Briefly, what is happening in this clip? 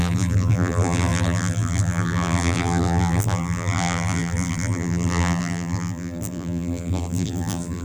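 River water sloshing and rushing.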